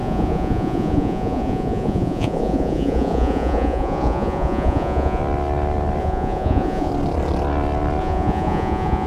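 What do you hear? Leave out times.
A Kawasaki Z250's parallel-twin engine heard from the bike while riding, its revs rising and falling as the rider accelerates, eases off and shifts, with wind rushing over the action-cam microphone.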